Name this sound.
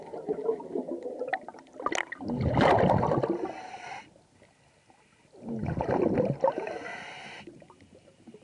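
scuba regulator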